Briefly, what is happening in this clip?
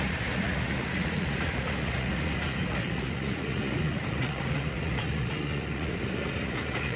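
A pair of English Electric Class 50 diesel locomotives with their 16-cylinder engines passing slowly at the head of a train.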